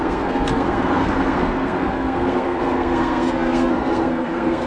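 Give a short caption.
Bicycle rolling along a tarmac cycle path, with a steady rolling noise and a low two-note hum.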